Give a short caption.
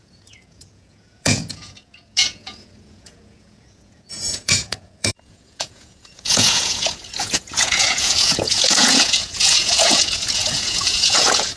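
Freshwater snails being washed by hand in a steel bowl of water: water sloshing and swishing, with snail shells clinking against each other and the metal.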